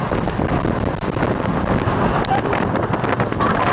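Rigid inflatable boat running at speed on open water: wind buffeting the microphone over the rumble of the engine and rushing water.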